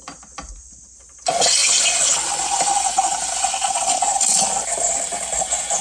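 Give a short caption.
A few knocks.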